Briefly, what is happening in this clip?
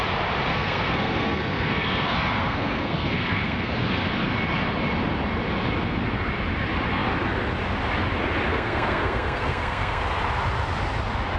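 Boeing 737 MAX 9's CFM LEAP-1B turbofan engines at takeoff thrust.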